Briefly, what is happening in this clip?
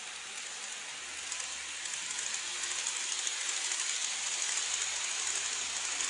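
N gauge model trains (an E233 series and an E351 series) running on an elevated track.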